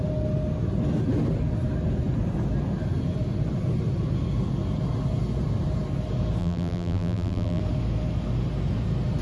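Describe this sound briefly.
Washington Metro train running at speed, heard from inside the car: a steady, loud rumble of wheels and running gear.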